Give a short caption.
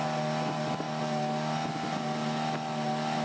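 Jet boat running at speed, with water and wind noise.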